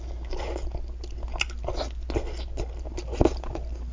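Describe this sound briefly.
Close-miked mouth sounds of a person biting into and chewing saucy barbecue ribs, with many irregular small clicks throughout.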